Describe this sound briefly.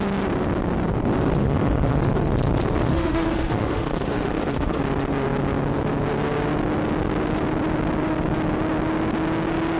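VW Golf GTI Mk2 rally car's engine running hard, heard from inside the cabin.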